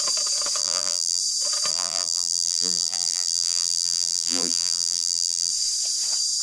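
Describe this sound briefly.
Steady, high-pitched insect chorus with a constant shrill drone. Underneath it are faint rustling, scattered soft clicks and a couple of short gliding sounds.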